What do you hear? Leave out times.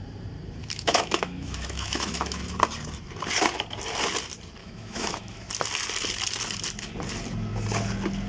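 Plastic chocolate-bar wrappers crinkling and rustling as hands handle and shuffle a pile of wrapped bars, with irregular sharp crackles.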